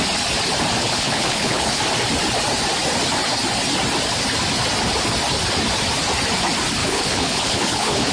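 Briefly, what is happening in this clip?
Heavy hail pelting down: a loud, steady, dense clatter of hailstones striking the ground and nearby surfaces.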